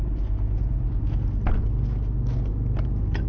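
Steady low hum of the motorhome's 8,000-watt Onan quiet diesel generator running. A few light clicks and one sharper knock come a little before the middle.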